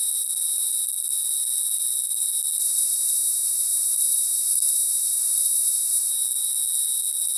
Grybeliai, Lithuania, listening to atmospheric vlf
handheld VLF receiver. listening to distant lightnings and atmospheric electricity